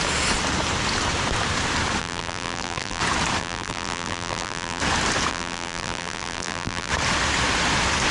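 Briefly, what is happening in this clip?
Rain falling steadily, with many separate drops pattering close by.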